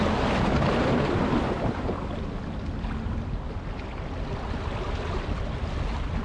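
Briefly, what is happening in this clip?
Steady rush of wind and sea, with wind buffeting the microphone.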